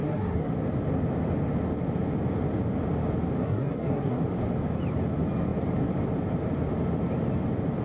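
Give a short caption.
Steady cabin roar of an Airbus airliner in cruise, heard from a window seat over the wing, with a faint steady hum running through it.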